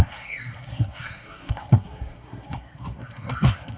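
Four sharp metal clicks and knocks as the parts of an Alarm Lock Trilogy keypad lever lock are handled and fitted back together. Faint children's voices in the background.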